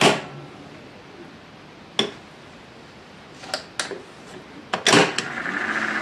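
Piano-key transport controls of a JVC CD-1770 cassette deck clunking as keys are pressed and latch, with a few lighter switch clicks in between. After a loud double clunk about four and a half seconds in, the tape mechanism starts running with a steady whir.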